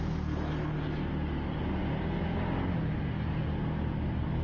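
ATV engine running steadily while riding, a constant low engine drone with a hiss of wind and tyre noise over it.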